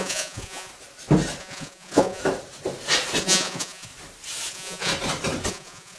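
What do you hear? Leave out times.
Laminate floor planks being handled and knocked together as they are fitted into place: a run of irregular wooden knocks and clacks.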